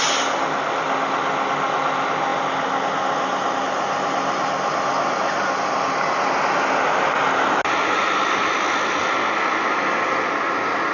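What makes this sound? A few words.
traffic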